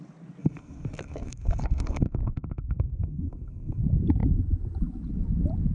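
Water splashing and crackling as a camera is pushed under the surface of a river, then a loud, muffled low rumble and gurgling from the submerged camera moving through the water.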